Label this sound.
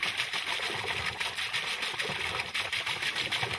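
splashing water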